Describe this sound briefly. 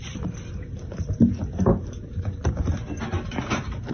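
Scattered soft thumps, rustles and light clinks of a harnessed cat moving about on a wooden floor and pawing at a fabric sofa cover, with the leash clip jingling.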